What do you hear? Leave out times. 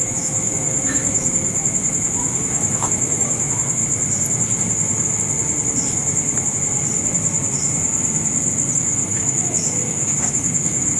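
Crickets chirping, a steady high-pitched trill that does not let up.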